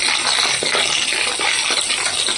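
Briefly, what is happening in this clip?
Chicken wings shallow-frying in hot oil in a non-stick pan: a steady sizzle full of fine crackles and pops.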